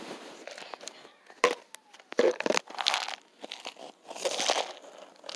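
Clear plastic snack container with a snap-on lid being handled and knocked about by a baby: a series of sharp plastic clicks and knocks with rustling in between.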